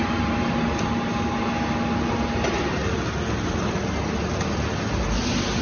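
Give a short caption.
Drill press running while a tap cuts threads into a cast metal forklift fitting: a steady motor hum and whine over loud, even machine noise.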